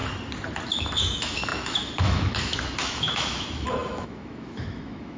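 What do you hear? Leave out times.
Table tennis rallies: the plastic ball clicking off rackets and the table in quick runs, with shoe squeaks on the sports floor.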